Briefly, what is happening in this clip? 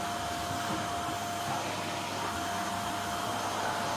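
Canister vacuum cleaner running steadily.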